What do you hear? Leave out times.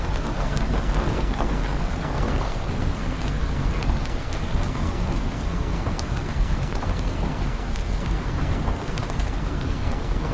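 Hard spring rain falling steadily: a constant hiss with many sharp drop impacts ticking through it and a low rumble underneath.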